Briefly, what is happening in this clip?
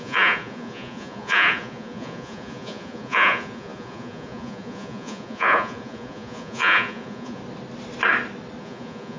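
Imarku 8-inch chef's knife dicing an onion on a cutting board.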